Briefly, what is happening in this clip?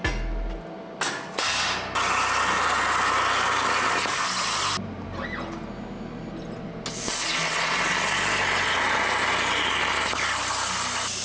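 CNC plasma torch cutting sheet steel, its arc and air jet making a loud, even hiss. It runs in two long cuts.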